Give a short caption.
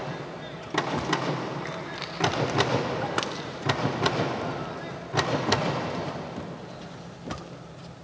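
Badminton rally.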